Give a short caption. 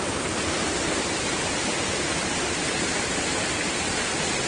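Water from a small waterfall cascading over rock ledges, a steady, even rushing.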